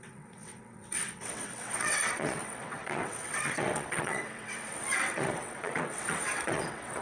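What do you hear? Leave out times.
Hand-worked bellows of a coal forge being pumped to heat the iron.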